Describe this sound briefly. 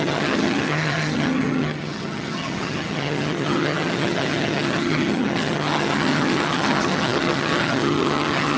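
Several supercross dirt bikes running on the track at once, their engine notes rising and falling as the riders rev up and back off over the jumps.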